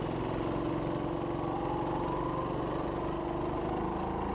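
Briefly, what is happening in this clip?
Go-kart's small engine running hard from on board, its pitch rising and falling as it is revved.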